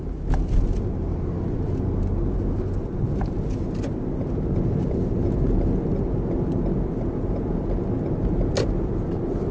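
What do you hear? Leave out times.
Steady road and tyre rumble inside the cabin of a Lexus RX 450h hybrid driving on an expressway, with a few scattered clicks and knocks.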